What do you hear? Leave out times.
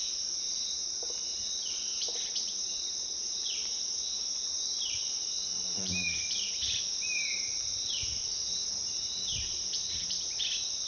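Insect chorus at night: a steady, high-pitched trill.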